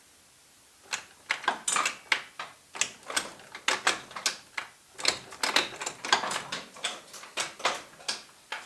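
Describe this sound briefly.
Home-made gear shift linkage, built from car axle stabilizer rods with ball joints, being worked through the gears: a run of irregular clicks and clacks.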